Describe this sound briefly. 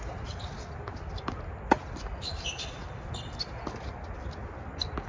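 Tennis balls struck by racquets in a rally on an outdoor hard court.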